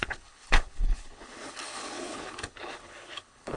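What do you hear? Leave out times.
Unboxing handling noises: a paper leaflet rustling.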